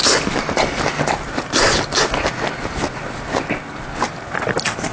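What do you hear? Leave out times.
A person eating close to the microphone: irregular chewing and mouth noises, with scattered small clicks of chopsticks against a steel pot.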